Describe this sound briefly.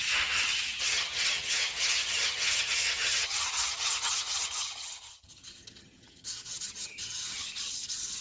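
A steel dagger blade being rubbed by hand with abrasive to polish it, in rhythmic back-and-forth scraping strokes.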